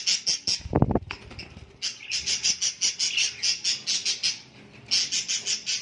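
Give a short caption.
Budgerigar chicks calling in the nest.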